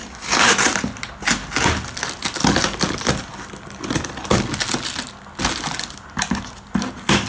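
Clear plastic stretch wrap and tape on a cardboard box being pulled and cut open with scissors: irregular bursts of crinkling and tearing plastic, with a sharp click near the end.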